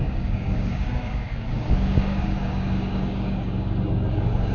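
Homemade wheel loader's engine running steadily as the machine drives through the snow, its note growing stronger about two seconds in.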